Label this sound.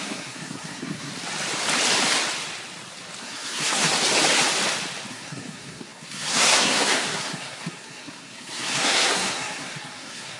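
waves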